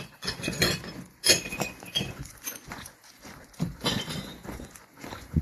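Footsteps crunching on a gravel path, an irregular series of short crunches and clicks with a few light clinks, the loudest a little under one and a half seconds in.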